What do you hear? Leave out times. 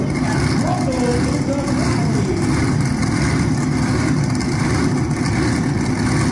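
A pulling truck's engine running hard under load.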